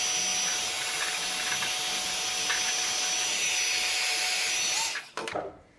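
Black & Decker heat gun running, its fan blowing a steady rush of air with a thin high whine; it is switched off a little after four and a half seconds in and the noise dies away quickly, leaving a few faint handling clicks.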